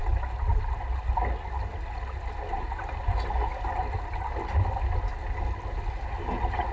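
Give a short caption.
Wind buffeting the microphone over the rush of water along the hull of a sailboat under sail, with a few brief knocks and clicks from gear on deck.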